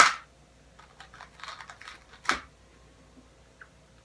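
Jelly beans being handled and picked out of their bag: two sharp crinkles about two seconds apart, with a quick run of small clicks and rustles between them.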